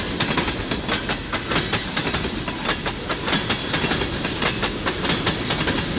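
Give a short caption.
Empty ethanol tank cars of a long freight train rolling past, their wheels clicking steadily over the rail joints over a thin, steady high whine.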